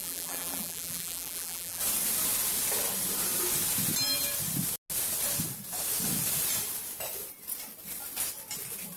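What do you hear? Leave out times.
Chopped vegetables sizzling in a hot wok while a perforated metal spatula stirs and tosses them, scraping and clinking against the pan.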